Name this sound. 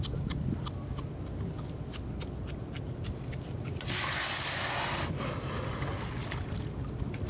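sea lion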